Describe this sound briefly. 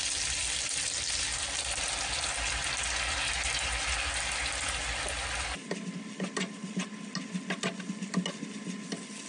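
Oil sizzling in a nonstick frying pan with shrimp and sliced garlic, stirred with a wooden spatula.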